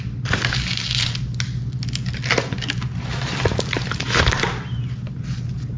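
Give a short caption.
Paper sugar bag crinkling and rustling in repeated bursts as it is handled and its folded top is gripped, over a steady low hum.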